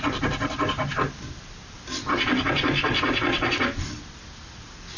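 A coin scratching the coating off a paper lottery scratch card in quick back-and-forth strokes: one run of scratching, a pause of about a second, a second run, then it stops about four seconds in.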